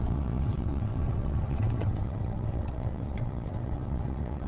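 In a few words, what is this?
car buttons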